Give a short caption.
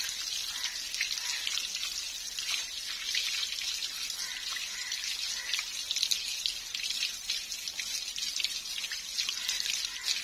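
Water trickling and splashing, with many small irregular drips.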